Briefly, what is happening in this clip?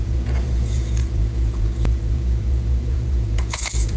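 A thin stick scraping pressed eyeshadow and blush powder out of plastic makeup palette pans, in short scratchy strokes, with sharp plastic clicks and taps from handling the compacts.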